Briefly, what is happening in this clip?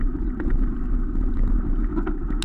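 Wind rushing over the microphone of a camera on a mountain bike moving fast down a rough dirt track, with the rolling bike giving off scattered sharp clicks and knocks.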